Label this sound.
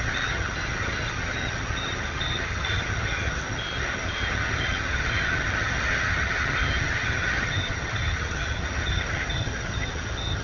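variometer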